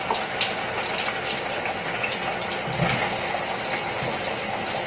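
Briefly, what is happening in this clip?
Cubed potatoes frying in oil in a small saucepan: a steady sizzle with crackles, and a few soft knocks as more pieces are dropped in.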